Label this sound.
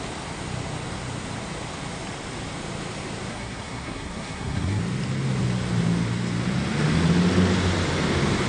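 road traffic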